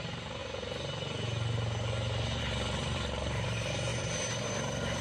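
A formation of four military helicopters flying low, their rotors beating steadily and growing louder about one and a half seconds in as they approach.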